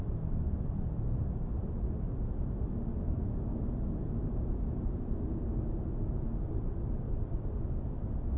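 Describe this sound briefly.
Steady, deep rumbling noise at an even level, with faint held tones underneath: a continuous ambient drone track.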